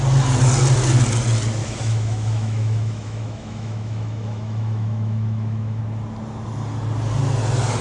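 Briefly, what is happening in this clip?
Diesel race trucks passing on the circuit, heard as three rising and fading swells.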